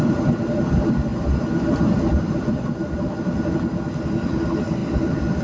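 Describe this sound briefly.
Cabin noise of a Boeing 737-700 taxiing: the CFM56 turbofans hum steadily at low thrust, with several steady tones over an uneven low rumble from the wheels rolling on the taxiway.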